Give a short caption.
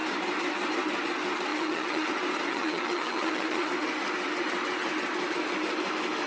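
Rope braiding machines running, their bobbin carriers circling the braiding heads: a loud, steady, fast mechanical clatter with no let-up.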